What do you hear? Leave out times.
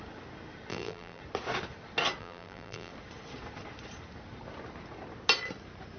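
Small steel tent wood stove being tended: irregular metallic clinks, clanks and scrapes as the glowing coals are raked to the front of the firebox.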